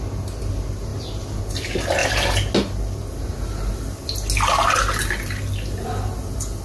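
Water poured from a jug into a drinking glass and tipped into a plastic blender jar, in three short pours, with a sharp knock about three seconds in.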